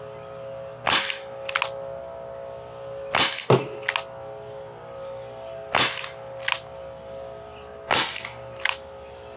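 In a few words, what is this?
foam dart blaster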